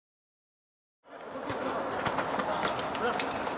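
Silent for about the first second, then the live sound of an indoor small-sided football match fades in: a steady crowd-and-hall noise with players' voices and several sharp knocks of the ball being kicked.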